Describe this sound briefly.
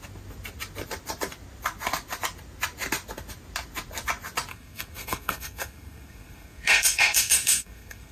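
Hands working slime, a steady run of small sticky clicks and pops.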